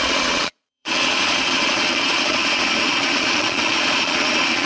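Electric stand mixer running steadily, its beaters whipping egg whites toward stiff peaks: an even motor whir with a whirring hiss, which cuts out for a moment about a second in and then resumes unchanged.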